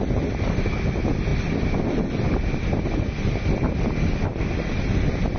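Wind buffeting the microphone: a loud, steady rumble with no break.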